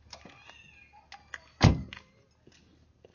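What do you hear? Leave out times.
Toyota HiAce van driving slowly past, a steady engine hum with tyre noise that grows slightly louder.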